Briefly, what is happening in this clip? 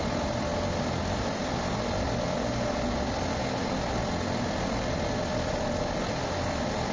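Steady drone of supermarket refrigeration compressors running in the machine room.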